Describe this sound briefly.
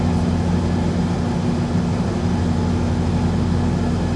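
Towboat diesel engines running steadily at idle: a loud, even low hum with several steady tones and no change throughout.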